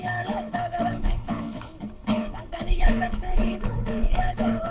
leioa bellas artes campa
friday, december 11th... some people drinking beer and singing in a warm afternoon in the CAMPA of the faculty.
songs by Xandra